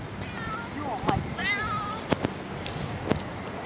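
A tabby stray cat meowing insistently, about three short cries in the first two seconds, with a few sharp taps later on.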